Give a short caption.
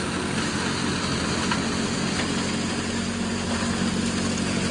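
Loader-mounted rotary snow blower clearing a snowy road: the machine's diesel engine runs steadily under load with a low, even note, over the continuous rushing of snow and grit thrown from the blower.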